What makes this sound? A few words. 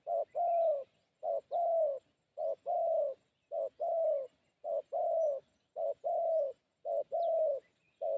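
dove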